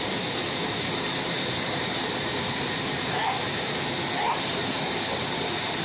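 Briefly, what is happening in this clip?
Large log bandsaw running, a loud, steady mechanical noise with a strong high-pitched hiss that never lets up.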